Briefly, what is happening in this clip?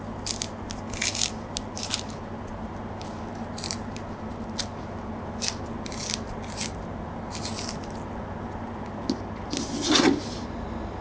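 An orange being peeled by hand: irregular short crackles and tearing of the peel, with a few sharper snaps standing out.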